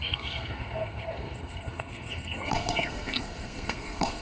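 Low steady outdoor rumble with faint bird chirps, broken by two sharp knocks about a second and a half apart.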